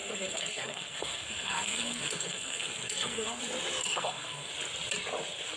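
Vegetables sizzling in a metal wok as a metal spatula stirs them, with a few sharp clinks of the spatula against the pan.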